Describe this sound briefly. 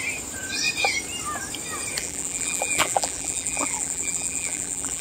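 Several birds chirping and warbling over a steady high-pitched insect drone, with a few faint clicks.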